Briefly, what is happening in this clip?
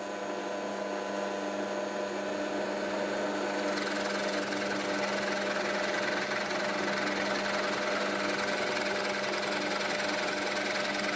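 Drill press running with a steady motor hum while its bit bores into ash.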